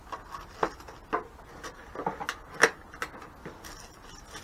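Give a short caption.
Scattered clicks and knocks of small plastic gear being handled and set down.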